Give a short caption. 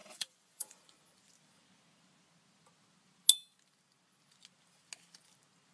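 A few sharp metallic clinks and ticks of pliers working at the thin steel flange of a Speedi-Sleeve on a crankshaft.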